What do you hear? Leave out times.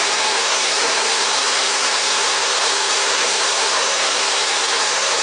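Kubota four-row combine harvester running while it cuts rice: a loud, steady engine and machinery drone with a constant whine over it.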